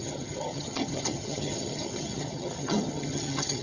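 Low outdoor background with faint voices, broken by a sharp click about a second in and a louder knock just before three seconds.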